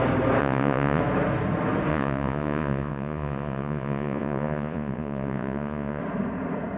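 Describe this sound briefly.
C-130E Hercules four-engine turboprop flying low overhead, its propellers giving a loud steady drone.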